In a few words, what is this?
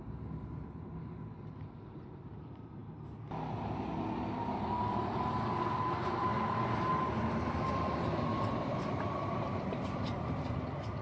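vehicle engine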